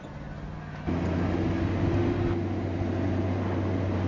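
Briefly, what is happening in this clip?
Hummer H3 engine running at low speed as the SUV crawls along a dirt trail, a steady low drone.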